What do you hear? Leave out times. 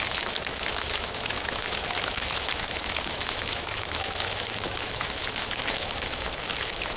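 Light, steady patter of falling wet snow on dry leaves and undergrowth: many small ticks over a soft hiss, with a faint low rumble underneath.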